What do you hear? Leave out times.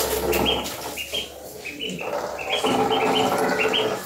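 Ducklings peeping: quick runs of short, high notes, several birds at once, with light tapping and scuffling as they move about in a plastic tub.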